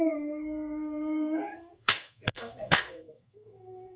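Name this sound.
man's voice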